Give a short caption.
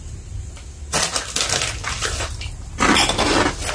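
A plastic snack bag crinkling as it is opened and handled.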